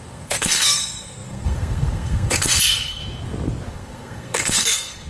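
Air Venturi Avenger .22 regulated PCP air rifle firing three shots about two seconds apart, each a sharp crack followed by a brief high ringing.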